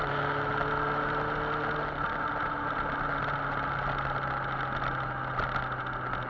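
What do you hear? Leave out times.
Yamaha R6 inline-four through a Viper aftermarket exhaust, heard from on the bike.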